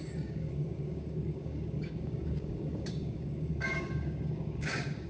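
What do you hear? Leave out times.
Steel scaffold tubes and fittings clanking now and then as a scaffold is dismantled, about a dozen sharp knocks spread out over a steady low rumble.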